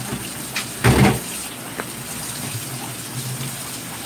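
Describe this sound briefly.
Tap water running into a stainless-steel kitchen sink while kitchenware is washed, with scattered knocks and clatters of dishes and utensils.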